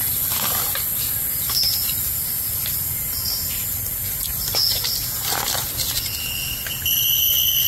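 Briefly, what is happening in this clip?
A knife scraping and cutting into forest soil and leaf litter while digging out mushrooms, in soft scattered scrapes and crunches.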